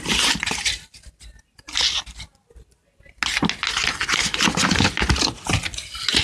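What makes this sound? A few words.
paper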